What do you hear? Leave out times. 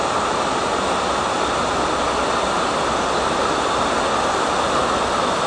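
Steady rushing of a small waterfall, the Vloman Kill falls, heard across open water.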